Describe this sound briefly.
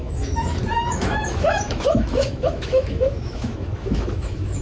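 Six-week-old Cane Corso puppy whimpering.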